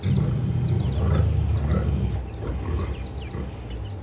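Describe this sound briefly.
Two giant schnauzers growling deep and steadily while guarding food.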